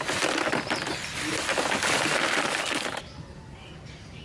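Brittle dried fish crackling and crunching as they are handled on a woven bamboo tray, a dense run of dry clicks that stops suddenly about three seconds in.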